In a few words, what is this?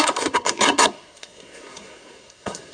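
scraping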